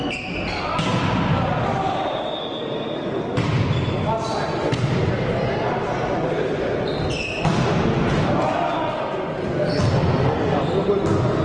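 Volleyball rally in a large sports hall: repeated sharp smacks of the ball being hit, with players shouting, all echoing off the hall.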